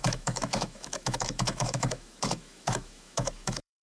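Computer keyboard typing: a fast, irregular run of key clicks that stops abruptly shortly before the end.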